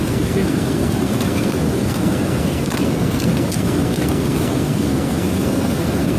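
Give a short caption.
Steady low rushing noise of river water and breeze, with a few faint light clicks of fishing tackle being handled.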